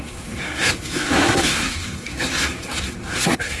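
A hand mixing raw chicken pieces with spice powders in a steel bowl: soft, irregular squishing and rustling strokes, one sharper knock near the end.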